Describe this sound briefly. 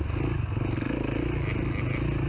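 Dirt bike engine running hard close to the microphone.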